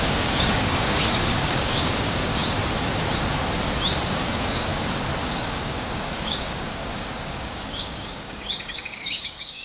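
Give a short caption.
Outdoor nature ambience.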